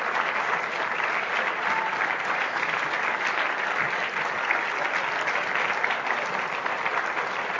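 A congregation applauding: steady clapping from many hands.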